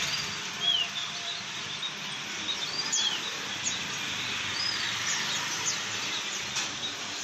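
Caged songbirds chirping: short, high whistled notes and quick falling chirps, a few each second, over a steady background hum of a busy bird market.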